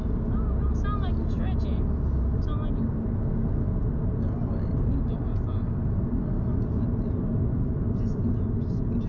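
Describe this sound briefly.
Steady rumble of road and engine noise heard inside the cabin of a moving car.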